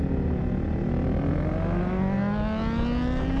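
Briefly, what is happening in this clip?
Motorcycle engines idling and revving, with rising and falling engine pitch as the group sets off.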